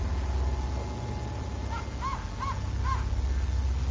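Three short, faint bark-like calls from an unseen animal across a field, about half a second apart, a little past the middle, over a steady low hum. To the homeowner the barking didn't really sound like a dog, almost like something mimicking one.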